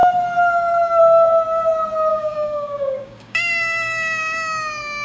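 Silver tabby cat giving two long, drawn-out meows, each slowly falling in pitch. The first ends about two and a half seconds in, and the second follows after a short pause.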